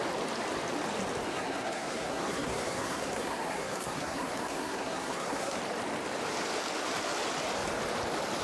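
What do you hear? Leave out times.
Shallow rocky stream running over cobbles, a steady rush of water.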